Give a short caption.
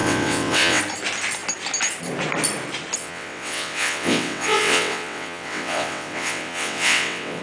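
Old freight lift.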